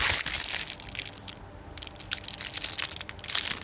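Clear plastic bag crinkling around a laptop cooling fan as the fan is handled and turned over, in several irregular bursts, loudest at the start.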